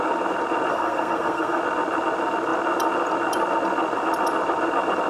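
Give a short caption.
Electric motor of a coil-winding machine running at a constant speed while it winds enamelled copper wire onto a subwoofer voice-coil former.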